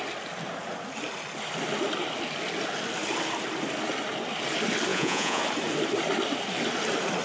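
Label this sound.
waves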